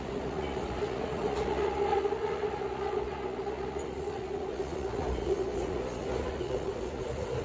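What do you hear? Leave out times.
Seoul Subway Line 2 electric train heard from inside the car, running on the rails with a steady rumble and a squealing tone.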